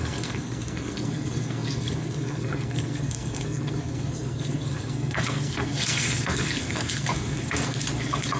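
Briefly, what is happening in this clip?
Eggs frying in hot oil in a stainless steel wok, with a steady sizzle over a low hum.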